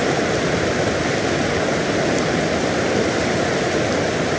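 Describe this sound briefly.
Rushing river water.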